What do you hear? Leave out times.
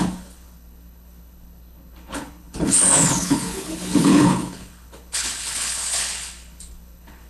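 Cordless drill-driver run in several short bursts, its motor pitch rising and falling with the trigger, as used to drive screws into cabinet panels.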